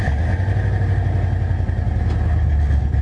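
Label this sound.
truck engine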